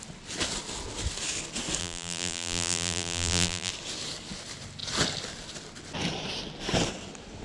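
Thin black plastic bag crinkling and rustling as it is handled, twisted and tied in a knot, with sharp crackles as the plastic is pulled tight.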